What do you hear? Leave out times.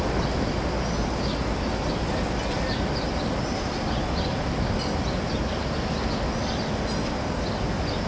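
Steady outdoor city ambience: a constant low rumble of wind on the microphone and distant traffic, with faint short high chirps scattered throughout.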